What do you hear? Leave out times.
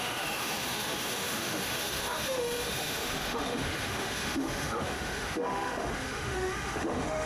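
GNR(I) V class 4-4-0 steam locomotive No.85 Merlin, a three-cylinder compound, working along the line with a steady hiss of steam and slow exhaust beats, rising to a broad swell of noise as it passes close.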